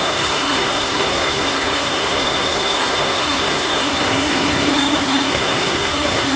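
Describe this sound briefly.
Electric hand mixer running steadily, its beaters whisking egg whites in an enamel bowl: a continuous motor whir with a thin high whine.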